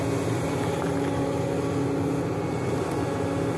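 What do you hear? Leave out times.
Sany SY365H excavator's diesel engine running steadily under working load, with a faint steady whine over the drone as the bucket pushes through roots and brush.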